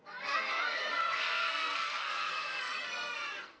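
A group of young children shouting together in one long, held cheer that starts a moment in and stops just before the end.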